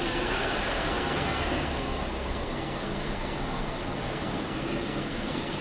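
Steady background hum and hiss, like a fan or distant machinery, with no distinct events.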